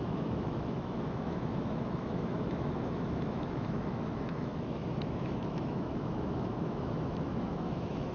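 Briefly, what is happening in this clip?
Cabin noise of an Airbus A330-223 on final approach: a steady, loud rush of airflow and its Pratt & Whitney PW4168 turbofan engines, heard from a window seat over the wing.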